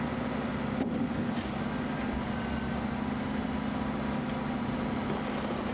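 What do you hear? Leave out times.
Rear-loading garbage truck's diesel engine running steadily with a constant hum, as its packer blade cycles through the hopper.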